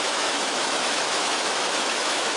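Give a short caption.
Water spray nozzles in the wet dedusting stage of a poultry-house biological air scrubber, spraying onto the packing with a steady, even hiss.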